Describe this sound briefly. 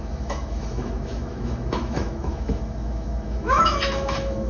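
Scattered clinks and knocks of a spoon, plates and a mayonnaise jar against a plastic mixing bowl and the counter.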